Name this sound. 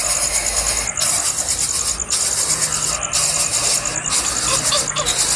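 nestling bird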